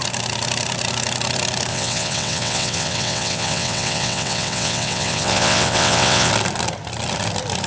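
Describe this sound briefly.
Two-wheel-drive pulling truck's engine at full throttle pulling the sled, its pitch rising and falling as the tyres spin and growing louder as it comes closer.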